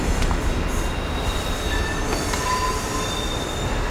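Passenger train pulling away from the station: a low rumble with short, high wheel squeals, slowly fading as it leaves.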